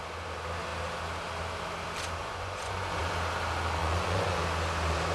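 Forestry forwarder's diesel engine running steadily with a constant low hum as the loaded machine drives, with two short knocks in the middle.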